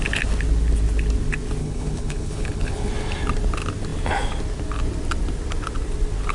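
Small clicks, taps and rustles of a little northern pike being handled and unhooked in the boat, over a steady low hum.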